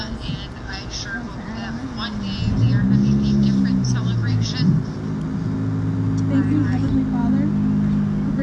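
A motor vehicle's engine running close by, coming in loud about two and a half seconds in and then holding a steady, low pitch, over distant speech from a PA speaker.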